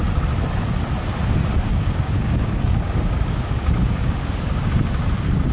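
Strong wind buffeting the microphone in a heavy, steady rumble, over the noise of breaking surf.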